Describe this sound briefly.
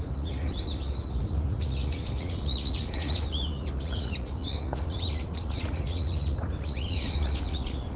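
Brown-eared bulbuls calling.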